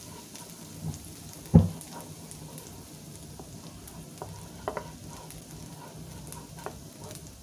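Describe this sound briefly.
Minced onion sizzling gently in melted butter in a wok, stirred with a wooden spatula, which gives small scrapes and clicks.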